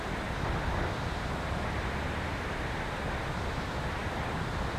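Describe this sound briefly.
Steady rush of airflow over a camera mounted on the tail of an electric airplane in flight. It is an even hiss with no distinct engine or propeller note standing out.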